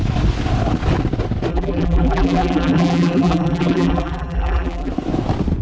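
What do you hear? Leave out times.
Wind buffeting the microphone of a rider-mounted camera, mixed with a snowboard's base and edges scraping and sliding over chopped-up snow.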